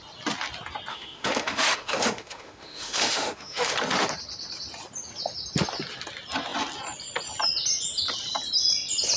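Dead wooden poles knocking and clattering, with rustling, as they are laid as rafters onto a shelter's ridge pole. A songbird sings a run of quick high chirps in the second half.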